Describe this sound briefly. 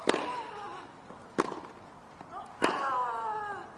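Tennis ball struck back and forth in a grass-court rally.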